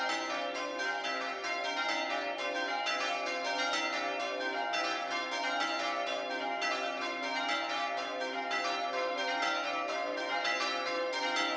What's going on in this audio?
Soundscapes > Urban
A morning bell ringing recording of a local church. Edited in RX11.